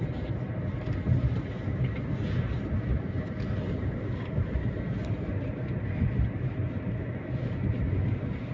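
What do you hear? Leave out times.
Steady road and engine rumble heard inside a moving car's cabin.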